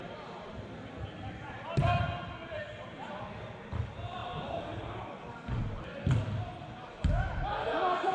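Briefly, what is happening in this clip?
Echoing sound of an indoor soccer game: players' shouts and voices.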